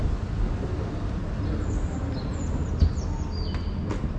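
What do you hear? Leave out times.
Outdoor city street ambience: a steady low rumble of traffic.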